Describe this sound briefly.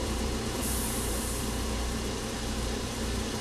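A machine running steadily with a low electric hum.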